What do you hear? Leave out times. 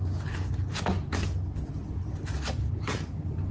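Stack of printed photo cards being leafed through by hand.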